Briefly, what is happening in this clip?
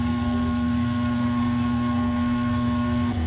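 CNC router spindle running at 7200 rpm while a 3 mm endmill cuts a slot in a grade 5 titanium (Ti-6Al-4V) plate: a steady hum with several whining tones. The pitch and loudness shift abruptly a few times.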